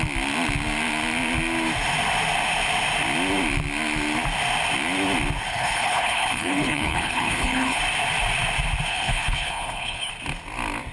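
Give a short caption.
Kawasaki KX450 single-cylinder four-stroke motocross bike ridden hard on a dirt track, its engine revving up and falling back again and again, with short drops off the throttle a few times. Steady wind rush from a helmet-mounted camera runs under it.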